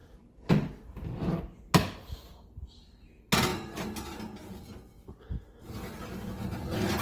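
Oven door being opened with clunks, then a metal platter set down on the oven's wire rack with a clank about three and a half seconds in and slid across it with a scraping noise.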